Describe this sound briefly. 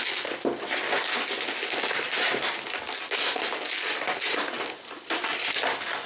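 Paper wrapping being unfolded and pulled open inside a cardboard box: continuous, irregular crinkling and rustling.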